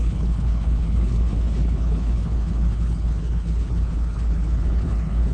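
Rooftop package air-conditioning unit running: a loud, steady low hum and rumble from its fans and compressor.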